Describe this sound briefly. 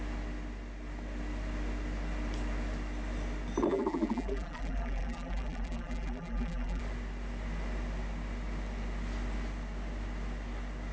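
Heavy glazed ceramic dish knocking and clinking against a wooden table as it is handled and turned over.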